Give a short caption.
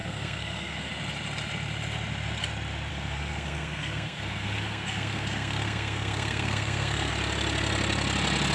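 John Deere 5045 tractor's three-cylinder diesel engine running steadily while it pulls a tine cultivator through the soil. Its note shifts abruptly a few times.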